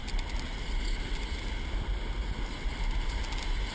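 Wind buffeting the microphone in a steady low rumble, over the continuous wash of breaking surf and foam.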